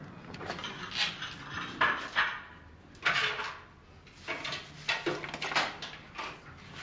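Hand brush sweeping dirt off stair steps into a dustpan: a series of short, irregular brushing and scraping strokes, with the dustpan scraping on the steps.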